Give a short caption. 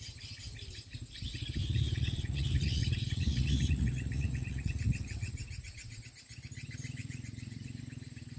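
Birds chirping in quick repeated trills over a low rumble that swells and fades.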